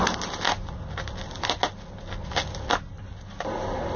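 Bubble wrap and tape being cut open with a red-handled cutting tool: plastic crinkling, with several sharp clicks. A steady hiss comes in near the end.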